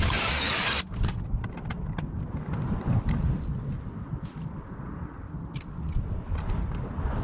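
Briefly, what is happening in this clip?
Red Milwaukee cordless power tool whirring in short bursts as it drives the bolts of a toolbox mount into a motorcycle's rear frame.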